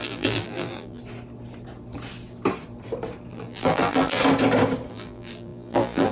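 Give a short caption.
A clear plastic cup and its perforated plastic lid being handled: scattered light clicks and rustles.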